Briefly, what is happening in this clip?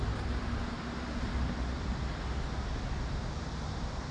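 Wind rumbling on the microphone over steady outdoor traffic noise.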